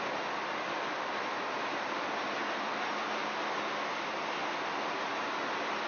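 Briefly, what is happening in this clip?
Container ship engine-room machinery, its diesel engines and plant running, making a loud, steady, unbroken din.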